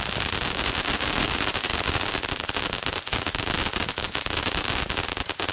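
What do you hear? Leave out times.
Ground firework fountains spraying sparks.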